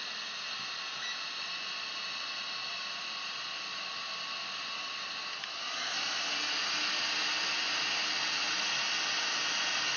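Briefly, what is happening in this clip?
Black & Decker heat gun running.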